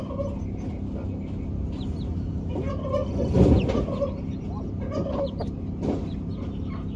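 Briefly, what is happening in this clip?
Broody hens clucking softly and repeatedly as they brood their chicks.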